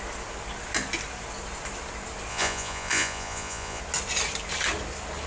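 A few sharp clicks from a wok of fish cooking in sauce, five in all, the loudest about midway, over a faint steady background.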